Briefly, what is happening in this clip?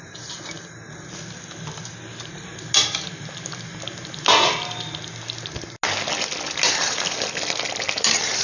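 Metal ladle stirring thick chicken curry in a metal kadai, mixing in ground coconut paste.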